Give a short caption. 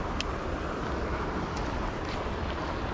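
Steady rushing noise of river water flowing below a dam spillway, with a low wind rumble on the microphone.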